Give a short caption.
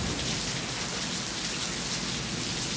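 Steady rain falling through a thunderstorm.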